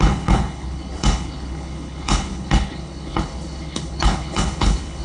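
Metal spoon digging into a dream cake in a clear plastic tub, cracking the set chocolate top layer and knocking against the tub: about ten sharp clicks and taps at uneven intervals.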